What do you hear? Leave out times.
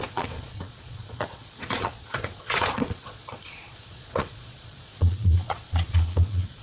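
Makeup items handled on a desk: scattered light clicks and taps.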